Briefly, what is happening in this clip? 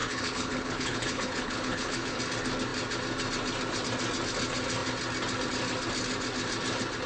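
Electric meat grinder running steadily with a constant motor hum while grinding raw pork.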